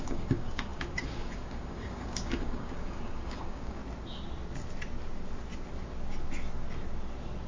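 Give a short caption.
Irregular small clicks and taps of a mecha action figure's plastic and metal chest armour panels being handled, swung open and seated, over a steady low hum.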